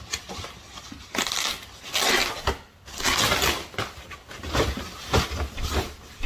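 Clear plastic bag crinkling and rustling as it is pulled and crumpled off stroller wheels, in irregular bursts, the loudest a little over one and a half to three and a half seconds in.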